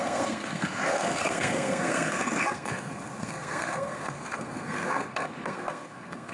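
Skateboard wheels rolling on concrete, with one loud clack of the board a little over two seconds in. A quick run of three more clacks of the board hitting the concrete comes about five seconds in.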